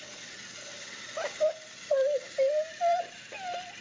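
Tomy Trackmaster Gordon toy train running on plastic track, its small motor and wheels giving a steady rattling whir. From about one and a half seconds in, a run of short, pitched, wordless vocal sounds rises and falls over it and is the loudest part.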